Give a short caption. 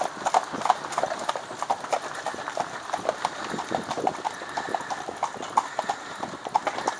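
Hoofbeats of a pair of harnessed horses pulling a cart along a dirt track: a continuous, irregular run of clip-clops from the two teams of hooves.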